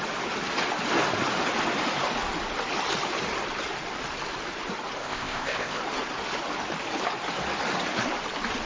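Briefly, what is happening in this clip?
Small sea waves washing in over a pebble beach, a steady rush with surges as each wave breaks.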